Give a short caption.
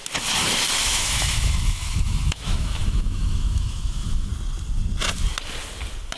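A Weco Magical Shots 30-shot Roman candle firing.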